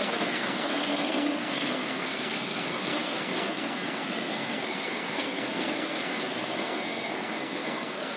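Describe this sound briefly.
Steel roller coaster train running on its track and climbing the vertical lift hill: a steady mechanical rumble.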